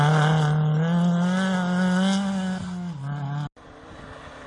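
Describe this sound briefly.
Two rally cars in turn running flat out on a gravel stage. Their engines rev high and drop back with each gear change, and each grows loud as it passes close.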